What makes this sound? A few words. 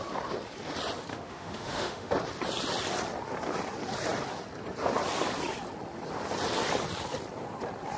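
waves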